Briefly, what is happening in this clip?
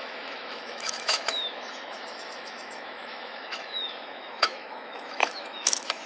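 Sharp metal clinks and taps of hand tools against a brush cutter's three-tooth steel blade and its retaining nut as the blade is loosened and taken off, over a steady outdoor hiss.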